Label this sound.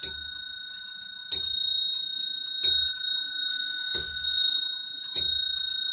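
wall clock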